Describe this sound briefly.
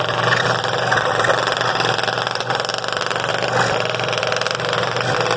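Scroll saw with a number seven blade cutting a ring out of a thick laminated wood bowl blank, running steadily.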